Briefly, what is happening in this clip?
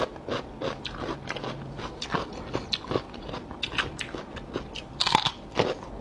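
Fresh cucumber bitten and chewed: crisp snapping crunches with steady crunchy chewing between.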